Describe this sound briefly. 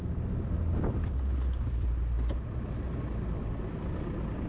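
Bass boat's outboard motor running with a steady low rumble.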